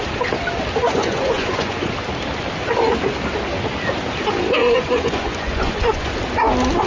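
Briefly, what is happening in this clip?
Chickens clucking on and off.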